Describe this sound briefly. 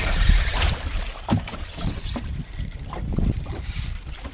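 Wind buffeting the microphone in uneven gusts, with water sloshing against a small boat's hull.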